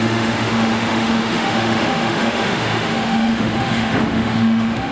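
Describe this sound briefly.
R160 subway train departing the station.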